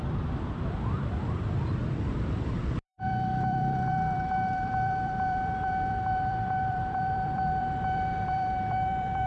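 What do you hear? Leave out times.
Road traffic of motorbikes and cars at a railway level crossing.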